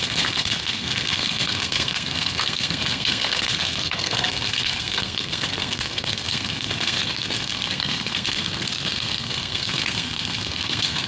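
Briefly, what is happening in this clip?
Open fire of dry palm fronds burning, a steady crackle and hiss with many small sharp pops throughout.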